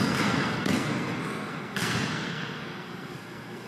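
Basketball bouncing on a hardwood gym floor: three separate bounces in the first two seconds, the last trailing off in a fading echo.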